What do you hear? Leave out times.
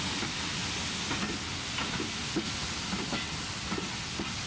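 BR Mark 1 passenger coaches rolling slowly past, their wheels clicking over the rail joints above a low rumble.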